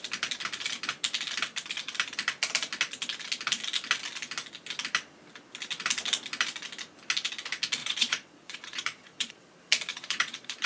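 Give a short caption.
Typing on a rebuilt Duck mechanical keyboard with vintage Cherry switches on an aluminium plate, its stabilizers left untuned: a steady run of key clacks with a few short pauses.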